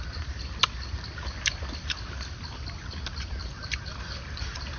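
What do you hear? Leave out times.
Rainforest riverside ambience.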